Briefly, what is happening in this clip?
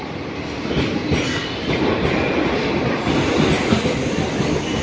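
Indian Railways passenger train rolling in alongside the platform.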